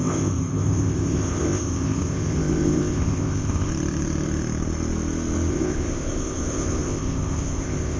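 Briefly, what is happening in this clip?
Yamaha TT-R125 trail bike's single-cylinder four-stroke engine running while being ridden, the engine note rising and easing with the throttle, heard close up from the bike's own handlebars.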